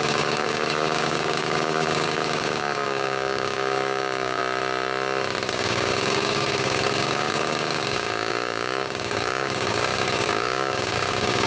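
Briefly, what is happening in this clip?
Small two-stroke pony (starting) engine of a DT-75 crawler tractor running steadily while it cranks the main diesel, its note wavering in stretches under the cranking load.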